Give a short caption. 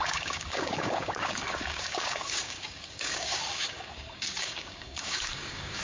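Water trickling and sloshing in a muddy field channel, broken by irregular splashes as a hoe cuts into wet mud.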